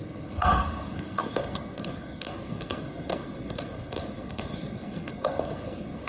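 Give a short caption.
Rigid plastic cup and snap-on lid being handled and worked open.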